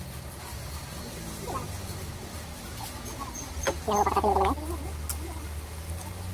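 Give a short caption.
Hands reassembling a metal spinning fishing reel: faint rubbing and handling of its parts.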